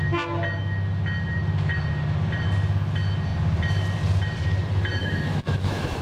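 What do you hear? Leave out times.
GO Transit diesel commuter trains passing close by. First a locomotive's engine drone under an evenly repeating ringing, like a bell.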